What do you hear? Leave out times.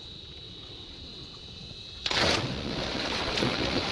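A person dropping off a rope swing and splashing into a river.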